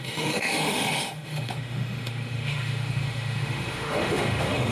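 Metal engine parts clinking, scraping and rattling by hand as the cam chain and its guide are fitted in an open motorcycle crankcase, with a sharp click about one and a half seconds in. A steady low hum runs underneath.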